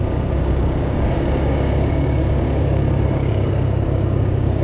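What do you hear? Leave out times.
ATV engine running steadily, with small shifts in pitch.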